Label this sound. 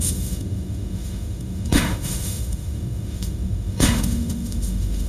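sledgehammer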